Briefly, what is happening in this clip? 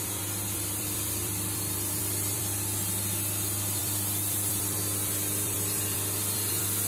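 Wood-Mizer LT70 band sawmill running: its engine and band blade give a steady hum and hiss.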